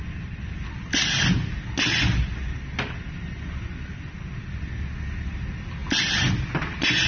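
Model 310 pneumatic wire stripping machine cycling twice. In each cycle there are two sudden bursts of air: the cylinders fire with a clack and a short hiss of exhausting air, then fire again under a second later as they clamp the cable and pull off its insulation.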